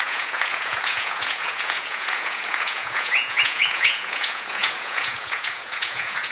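Audience applauding, with a few short, high, rising notes about halfway through.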